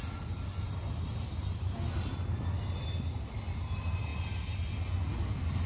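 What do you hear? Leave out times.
Double-stack intermodal container cars of a freight train rolling steadily past on the rails: a continuous low rumble, with high wheel squeals coming and going.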